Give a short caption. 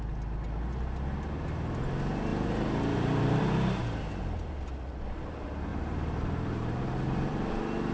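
1955 Porsche 356 Pre-A Speedster's air-cooled flat-four engine pulling the car along, heard from the open cockpit.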